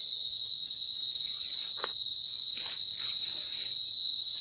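Steady, high-pitched insect drone, an unbroken trill that holds one pitch throughout, with a few faint clicks and rustles over it.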